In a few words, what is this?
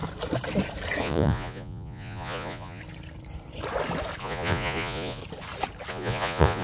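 water splashing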